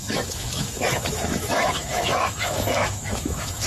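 An American Bully making a run of short, rough sounds, about five in three seconds.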